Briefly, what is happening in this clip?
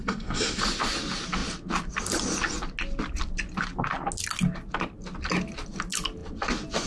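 Close-miked chewing of a mouthful of food: a quick, irregular string of wet, clicky mouth sounds.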